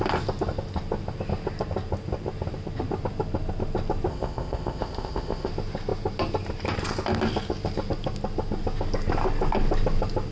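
Thick white sauce and pasta simmering in a pan, with a steady run of small bubbling pops and a few louder spatula strokes through the pasta near the middle and the end.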